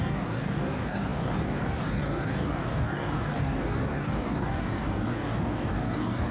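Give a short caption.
Equipment running in a water-treatment and pump room: a steady low machine hum with a hiss over it, without any change.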